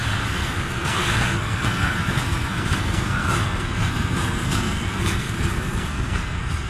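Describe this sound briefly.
A container freight train pulling out at slow speed.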